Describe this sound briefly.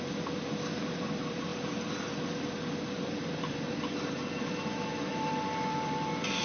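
Steady mechanical hum inside a truck cab, with a thin steady tone running through it.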